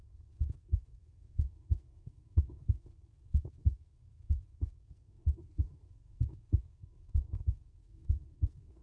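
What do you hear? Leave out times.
Recorded human heartbeat.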